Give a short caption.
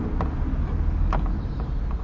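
Irregular small clicks and taps of a hand working the plastic fog-light housing and its clips inside a car's front bumper opening, about a dozen sharp ticks spread unevenly, over a steady low rumble.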